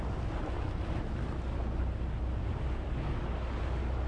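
Motorboat engine running steadily under way, with water rushing past the hull and wind on the microphone.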